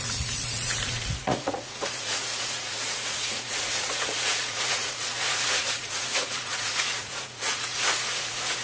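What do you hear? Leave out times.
Thin plastic shopping bags crinkling and rustling as gloved hands crumple and press them onto paper, with scattered small clicks and taps.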